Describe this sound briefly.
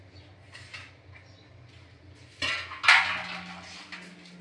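Scattered clinks and clatters of hard objects.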